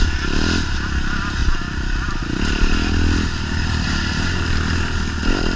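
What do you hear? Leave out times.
Off-road dirt bike engine revving up and down without a break as the bike is ridden hard over rough ground, with scattered knocks and clatter.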